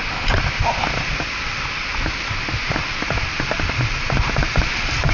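Mountain bike rattling over a rough sandy path, with irregular clicks and knocks as it bumps over the ground, over a steady hiss.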